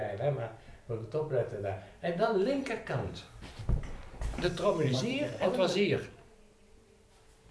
Louvain, Belgique - Jacques Sergeys
Talking about the Leuven bells in the house of Jacques Sergeys, a former bellfounder. In this place, people speak dutch, but Jacques is perfectly bilingual.
Leuven, Belgium, 8 March 2014